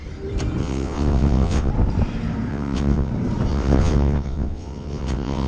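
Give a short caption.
Twister fairground ride spinning, heard from inside a moving car: a heavy, uneven low rumble of the ride in motion with scattered clicks and rattles.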